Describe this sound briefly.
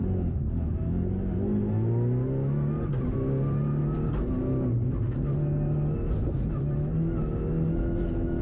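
Renault Clio Rally5's 1.3-litre turbocharged four-cylinder engine, heard from inside the cabin at stage pace: the revs climb in repeated pulls and fall back at gearchanges and corner entries. Occasional sharp clicks and knocks from the car cut through.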